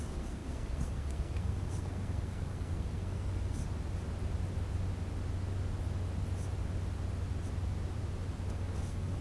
Sound effects > Human sounds and actions
My using my vibrator on my tight wet pussy
moan, orgasm, pussy, sex